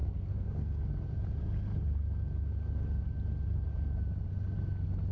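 Mastercraft ProStar 190 inboard ski boat's engine running under power: a steady low rumble with a thin, steady whine above it, along with water rushing against the hull.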